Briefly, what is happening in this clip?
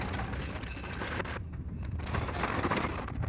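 Crackling, hum-laden noise from a badly deteriorated 16 mm magnetic film soundtrack.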